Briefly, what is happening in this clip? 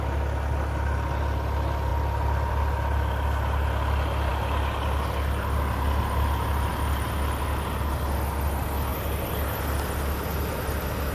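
Steady low engine rumble heard from inside a car creeping through a lot of parked semi trucks.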